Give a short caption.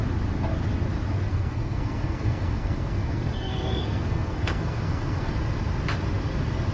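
Steady low roar of a multi-jet gas burner firing under a large kabab pan. Short horn toots sound a few times over it.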